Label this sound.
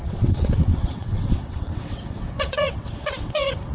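squeaky toy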